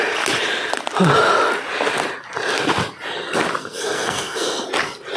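Footsteps through dry leaf litter and twigs, with brush rustling against the body and heavy breathing of someone hiking hard through undergrowth. There are about two uneven noisy steps a second.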